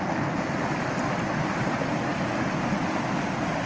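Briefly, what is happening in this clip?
Shallow stream rushing and splashing over rocks in a steady, unbroken noise.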